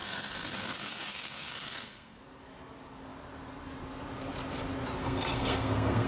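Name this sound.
welder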